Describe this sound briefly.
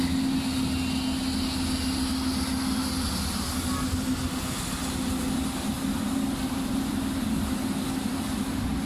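Heavy diesel earthmoving machinery running steadily: a Doosan DX300LCA crawler excavator close by and a Caterpillar 140K motor grader working. The combined engine drone is loud and constant, with a steady low hum over a deeper rumble.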